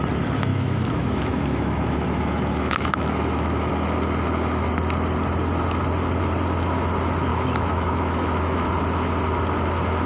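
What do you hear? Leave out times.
Motorcycle engine running while riding in town traffic, with steady road noise.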